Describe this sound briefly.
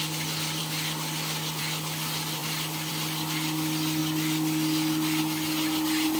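A 3-line V-fold hand towel paper folding machine running, with the steady two-note hum of its vacuum blower over a light mechanical clatter.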